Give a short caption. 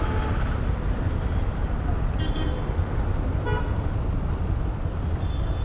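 Steady, loud city traffic rumble at a road junction, with several short vehicle horn toots spread through.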